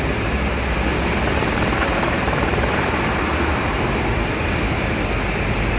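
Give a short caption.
A train running on the rails.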